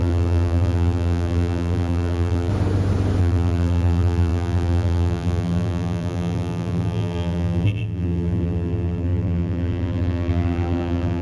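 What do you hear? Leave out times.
Steady low hum of a vehicle engine over a haze of street noise.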